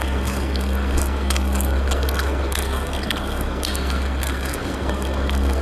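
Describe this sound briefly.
Close-miked eating of mutton curry by hand: chewing and biting, with many short sharp mouth clicks scattered throughout, over a steady low hum.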